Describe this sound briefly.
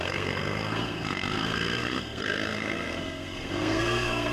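Honda CRF230F dirt bike's single-cylinder four-stroke engine, heard from on the bike, running hard and revving up through the gears in repeated rising pulls, with brief drops where the throttle is closed. Now and then a sharp knock and some rattling come from the bike over the rough track.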